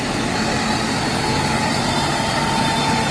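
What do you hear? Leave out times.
Large modern Massey Ferguson tractor's diesel engine running as it drives slowly past close by.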